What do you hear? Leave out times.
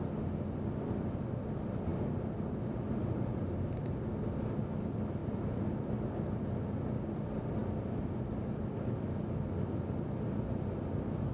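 Steady road noise inside a moving car: tyre and engine noise through the cabin with a constant low hum.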